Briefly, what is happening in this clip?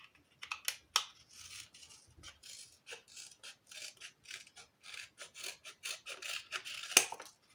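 Scissors cutting through thin plastic from a PET bottle: quiet, irregular snips and scratchy rasping of the plastic, coming in short runs with pauses between.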